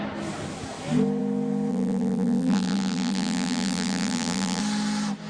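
Steamboat Natchez's steam whistle blowing long blasts: several steady tones sounding together as a chord over a loud rush of steam hiss, with a short break near the end.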